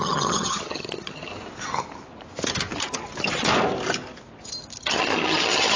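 A short grunt, then clicks and clunks of a car door and keys, then a steady rushing noise for about two seconds near the end.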